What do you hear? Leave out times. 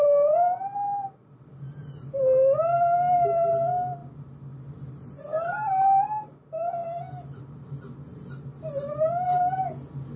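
Jack Russell terrier howling in reply to a recording of his own crying.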